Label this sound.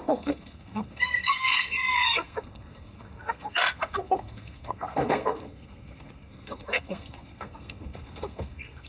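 chicken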